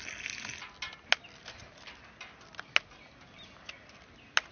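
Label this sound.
pouring water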